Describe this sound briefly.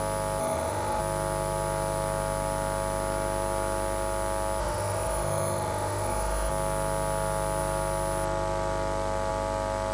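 Steady electrical mains hum with many overtones on the audio line.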